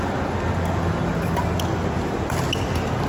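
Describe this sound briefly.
Badminton doubles rally.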